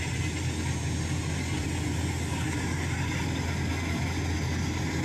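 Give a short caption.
Kubota DC105 rice combine harvester running steadily as it cuts through standing rice, a constant engine drone with machinery noise. It grows slightly louder as it comes closer.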